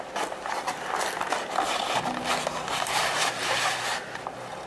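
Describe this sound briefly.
Cardboard packaging of a model-aircraft box being handled: the outer sleeve slid against the inner box, with irregular scraping, rubbing and light clicks and taps.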